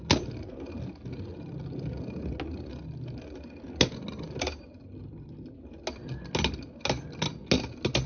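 Two Beyblade Burst tops, Glyph Dragon and Zone Luminor, whirring as they spin in a plastic stadium and clacking together in sharp hits. There are a few hits near the start, then a quick run of them over the last few seconds.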